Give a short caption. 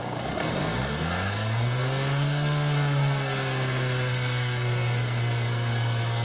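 2004 Ford 1.8 Duratorq TDCi (Lynx) four-cylinder turbodiesel running.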